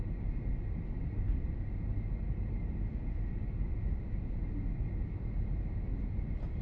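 Steady low rumble inside the carriage of a Lastochka (Siemens Desiro RUS) electric train, with a faint steady high whine running under it.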